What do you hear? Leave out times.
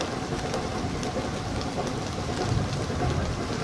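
Approaching steam train heard before it comes into view.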